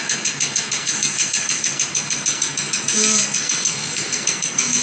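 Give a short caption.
A fast, even pulsing runs throughout.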